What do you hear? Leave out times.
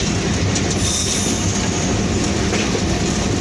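Steady running noise inside the cab of a Hitachi PHA-20 diesel-electric locomotive under way: engine drone with the rumble of wheels on the rails.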